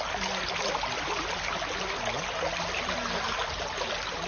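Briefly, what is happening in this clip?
Small, shallow stream running over a gravel bed, a steady rushing trickle of water.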